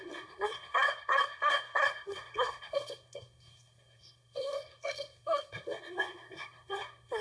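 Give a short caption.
Yellow Labrador retriever 'talking'.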